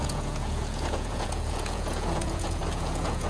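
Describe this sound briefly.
Rain falling.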